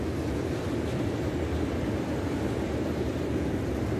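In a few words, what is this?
freight train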